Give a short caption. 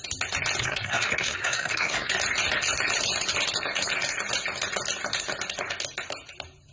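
A small audience applauding.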